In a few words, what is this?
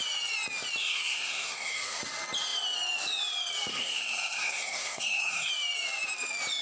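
fireworks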